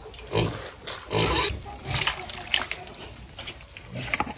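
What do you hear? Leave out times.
Pigs grunting at intervals while feeding.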